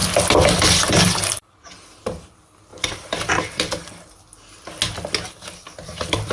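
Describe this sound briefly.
Wire whisk beating corn flour into a batter in a stainless steel bowl.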